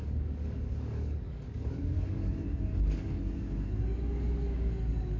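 Single-deck bus's diesel engine and driveline heard from the passenger saloon, accelerating: a steady low rumble, with the engine note climbing from about two seconds in and a faint high whine rising with it. A single sharp knock comes about three seconds in.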